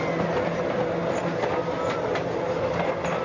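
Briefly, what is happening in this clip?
Electric commuter train passing close by: steady rumble of steel wheels on the rails with repeated clicks over the rail joints.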